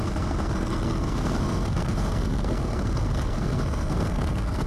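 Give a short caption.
2024 Husqvarna Svartpilen 401's single-cylinder engine running at a steady cruise, under heavy wind and road noise on the microphone.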